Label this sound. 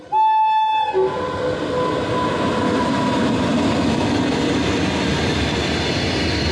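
freight train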